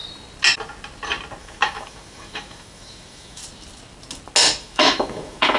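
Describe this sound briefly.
Light metallic clinks and clicks of a motorcycle roller primary chain being drawn off its sprockets and handled, its links knocking together.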